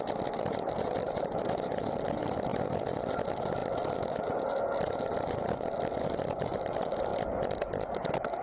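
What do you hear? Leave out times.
Wind rush and engine noise of a motorcycle riding at speed on a wet road, picked up by a camera mounted on the bike or the rider, with constant buffeting on the microphone.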